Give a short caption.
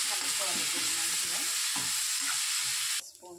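Boiled brown chickpeas hitting hot oil in a steel kadai, sizzling loudly as they are stirred with a ladle.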